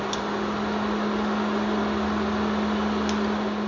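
Steady hum with an even fan-like hiss from a switched-on glass-top electric cooktop running at low heat. Two faint ticks, one near the start and one near the end.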